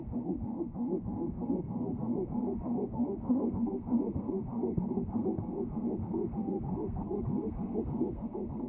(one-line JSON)
{"title": "wind wave UNO city, Vienna", "date": "2011-08-07 16:45:00", "description": "elastic wind wave recorded with a contact mic. thanks Milos!", "latitude": "48.23", "longitude": "16.41", "altitude": "174", "timezone": "Europe/Vienna"}